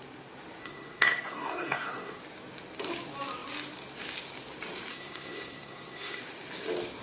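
Chopped, pre-boiled jackfruit sizzling in coconut oil in a clay pot, with a sharp knock about a second in. From about three seconds in a spatula stirs it, scraping against the pot.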